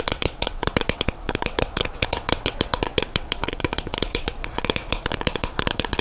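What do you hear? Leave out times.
Fingernails scratching and tapping rapidly right at a mini microphone: a dense run of close, crisp scrapes and clicks with a few brief pauses.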